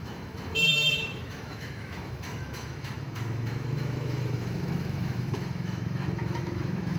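A short, loud, horn-like beep about a second in, one steady pitch with many overtones. A low steady hum follows from about three seconds on, and a click comes at the end.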